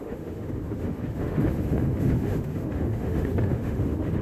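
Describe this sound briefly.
Wind buffeting a tent.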